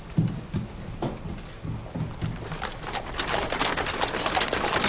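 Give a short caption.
Horse-drawn carriage on a road.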